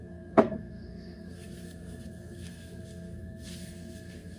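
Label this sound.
aerosol can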